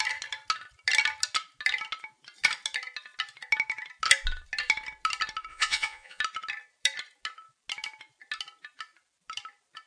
After 12 years it was time to contribute to this wonderful website. Some recordings of my mother's wind chimes.
They are wooden, metal, or plastic and i recorded them with a sm7b, focusrite preamp. unedited and unprocessed, though trimmed.
I'll try to record them all.
unprocessed, percussive, windchime, wood, knock, wind-chime, wooden